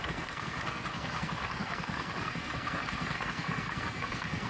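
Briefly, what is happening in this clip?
LHB passenger coaches running at speed, heard from an open doorway: a steady rush of wind and wheels on the track, with a few sharp clicks from the rails.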